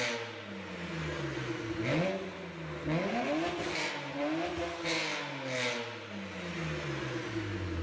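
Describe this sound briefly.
BMW E82 135i's turbocharged straight-six, tuned and fitted with a modified post-cat exhaust and performance rear silencer, revved repeatedly at standstill: quick blips that rise and fall, with sharp cracks as the revs drop.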